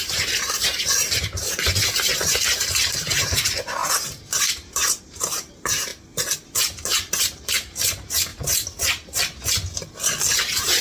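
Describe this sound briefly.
A metal utensil stirring and scraping seasoned flour around a stainless steel bowl.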